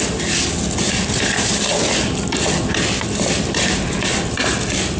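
Wooden spatula stirring raw rice as it fries in oil in a glazed clay cazuela, the grains scraping and rattling against the pot with many irregular small clicks.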